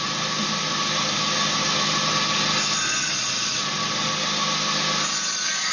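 Linisher belt sander running with a steady motor hum while an aluminium angle bracket is deburred against its coarse abrasive belt. A rasping sanding hiss swells in two spells, about two and a half seconds in and near the end.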